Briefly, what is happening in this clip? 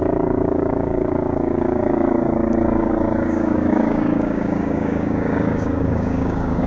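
Helicopter flying overhead.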